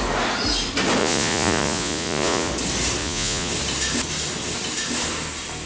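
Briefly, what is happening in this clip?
Automated sheet-metal press line running: a steady mechanical clatter with repeated knocks and a hiss as the transfer tooling moves stamped body panels.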